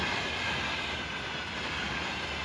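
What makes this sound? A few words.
freight train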